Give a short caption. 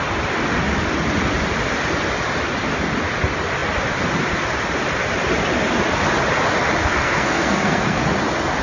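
Pacific Ocean surf crashing and washing up a sand beach: a steady rush of breaking waves.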